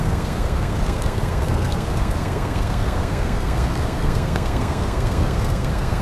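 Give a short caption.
Steady rain falling: an even hiss with a deep low rumble underneath and scattered single drops ticking.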